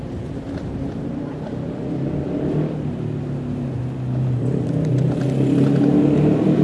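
Motor vehicle engine running with a steady low hum, growing louder from about halfway through.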